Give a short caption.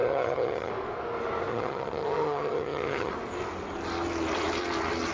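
Several 1960s racing-car engines at full throttle, cars passing one after another. The engine notes climb through each gear and drop sharply at the upshifts, with more than one car heard at once.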